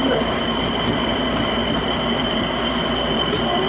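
Steady background hiss and hum with a thin, high steady whine, broken by a few faint knocks.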